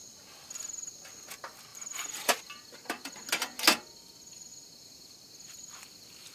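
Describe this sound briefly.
Crickets chirping steadily in a high, pulsing trill, with scattered sharp clicks and knocks throughout, several of them loud.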